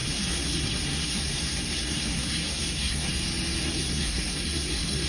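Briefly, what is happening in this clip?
Steady hiss with a low mechanical hum beneath it, unchanging, from equipment running in the room.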